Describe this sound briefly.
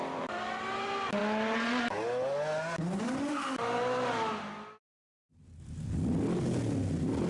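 High-performance car engines revving and accelerating hard, in a quick series of cut-together clips with the engine pitch climbing and falling. After a short silence comes a low rumbling swell.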